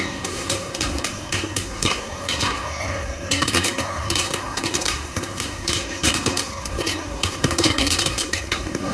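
Butter popcorn kernels popping in a covered stovetop pan with a glass lid: an irregular run of sharp pops over a steady low hum, growing busier after a few seconds. The popping is in full swing, so the corn is not yet done.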